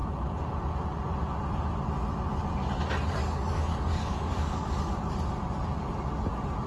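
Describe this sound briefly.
Loaded coal hopper cars of a freight train rolling by in a steady rumble, mixed with the road noise of a car pacing alongside, heard from inside the car.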